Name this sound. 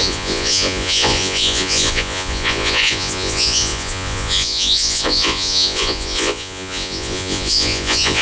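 cordless drill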